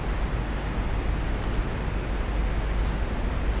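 A few faint, isolated computer mouse clicks over near-silent room tone, a second or so apart.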